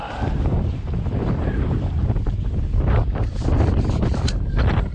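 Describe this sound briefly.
Wind buffeting the microphone in gusts, with surf breaking in the background and a few short knocks from handling the gear.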